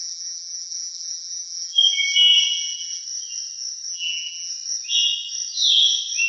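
A steady, high-pitched, insect-like trill runs on. From about one and a half seconds in, a string of short, high whistled chirps joins it, many falling in pitch, the loudest near the start of the string.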